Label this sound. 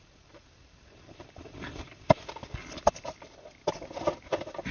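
snow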